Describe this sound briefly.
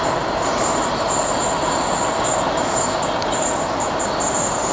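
Insects chirping in short, repeated high-pitched bursts over the steady distant rumble of a train running across the viaduct.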